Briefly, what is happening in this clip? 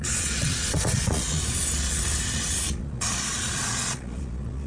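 Aerosol cooking spray can hissing in several bursts with short breaks.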